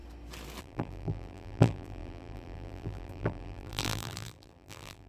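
A tarot deck being shuffled by hand: a few short bursts of cards rustling as they slide against each other, with several sharp taps in between, the loudest about one and a half seconds in.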